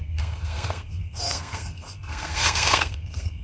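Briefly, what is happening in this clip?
Brushed 4WD RC rock crawler (Axial Capra 1.9) running slowly over rock: a steady low drivetrain drone under irregular scrapes and clicks as the tyres and chassis rub and knock against the stone, a little louder in stretches.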